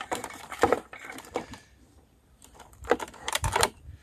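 A clamp meter and its test leads being handled: scattered light plastic clicks and rattles, with a quiet pause about two seconds in.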